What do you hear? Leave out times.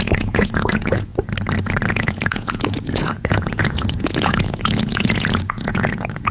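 Plastic spoons scraped and tapped against a microphone's mesh grille, close up: a dense, continuous run of rapid scratching and clicking.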